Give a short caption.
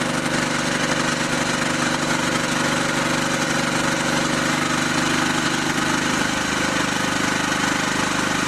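Portable generator engine fitted with a biogas conversion kit, running just after being started.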